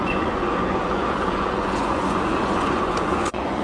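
Steady outdoor harbour-side background noise, a broad rumble like wind and distant traffic, broken by a brief dropout about three and a half seconds in.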